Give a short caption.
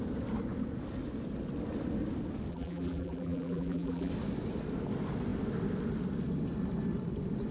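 Wind buffeting the microphone over surf washing against the jetty's rocks, a loud, steady rush with no breaks.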